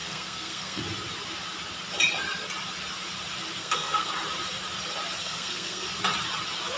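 A long metal spoon stirring food in a large aluminium pan, knocking against the pan in about four sharp clinks, over a steady hiss.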